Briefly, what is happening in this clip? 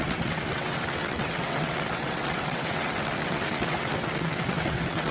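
Nitromethane-fuelled supercharged Hemi V8 of a Funny Car dragster idling steadily through a pit warm-up: a loud, even drone with no revving.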